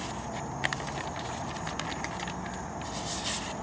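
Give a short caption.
A knife blade slicing through a hand-held sheet of paper, with soft paper rustles and a few faint ticks over a steady background hiss. It is a paper-cutting test of the factory edge, which turns out sharp, but not razor sharp.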